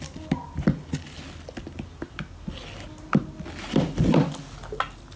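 Handling noise: scattered light taps and knocks of objects being picked up and moved, with a few louder thumps about three and a half seconds in.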